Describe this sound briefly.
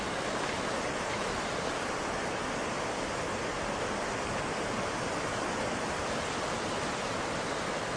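Steady rushing noise of moving tsunami floodwater, unbroken and even in level.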